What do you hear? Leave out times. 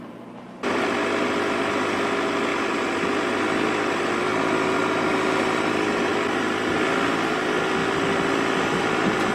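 Volkswagen Passat Alltrack engine running at low, steady revs as the car drives slowly over a grass track.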